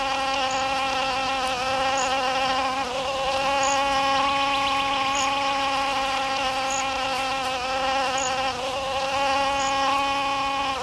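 Male wasp's wings buzzing steadily as it clasps an orchid's decoy female and tries to fly off with it. The buzz wavers a little in pitch and stops about a second before the end.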